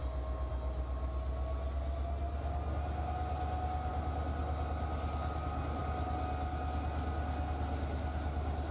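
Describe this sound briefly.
An M62-type (ST44) diesel locomotive's engine running under load, a loud steady drone as it hauls a freight train.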